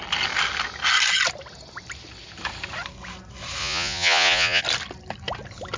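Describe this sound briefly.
Toy vehicles splashing into a shallow plastic tub of water.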